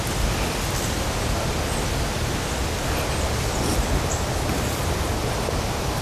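Steady outdoor background noise: a low rumble under an even hiss, with a few faint high chirps about three and a half seconds in.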